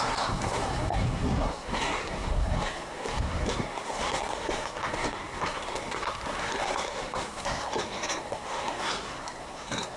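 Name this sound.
airsoft gun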